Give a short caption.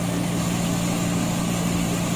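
Diesel engine of an ABJZ40C concrete mixer pump running steadily at constant speed while the machine mixes a batch.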